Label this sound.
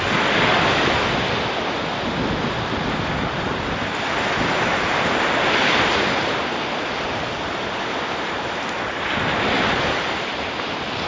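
sea waves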